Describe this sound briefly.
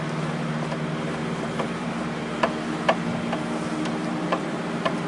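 Screwdriver ticking against the metal screws and fuse clamps of an oil-filled ring main unit's fuse holder as the clamps are unscrewed.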